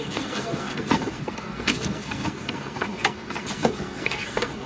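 Hands working a car's gear-lever boot over the shift lever: rustling with scattered sharp clicks and knocks.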